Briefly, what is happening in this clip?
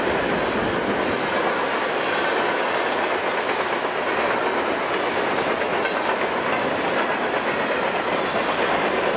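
A freight train's covered hopper cars rolling past, steel wheels clattering steadily over the rail.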